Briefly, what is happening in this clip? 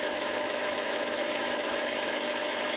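Electric ice cream maker's motor, just switched on, running steadily as it turns the paddle through the ice cream base in the freezer bowl.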